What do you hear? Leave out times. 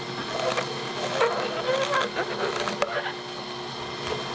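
AMZChef horizontal slow masticating juicer's motor running while celery is fed in.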